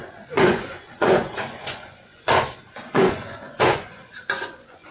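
A series of about seven sharp knocks, each dying away quickly, coming roughly every half second to a second with a short gap near the middle.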